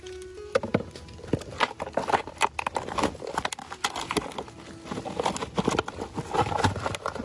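Thin plastic bottle crinkling and crackling as muddy hands handle it and work at its neck, with soil scraping. The quick irregular clicks and crackles start about half a second in.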